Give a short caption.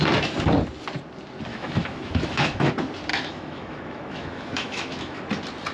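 Wall-mounted fold-down bench being worked by its strap.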